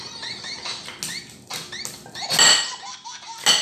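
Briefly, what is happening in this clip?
Table knife cutting crispy fried pork leg on a ceramic plate: small scrapes and clicks of the blade.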